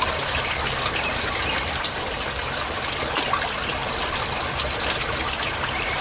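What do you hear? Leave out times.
Steady rush of churning, bubbling water in a tarpaulin fish pond, with many small splashes from red tilapia broodstock crowding at the surface.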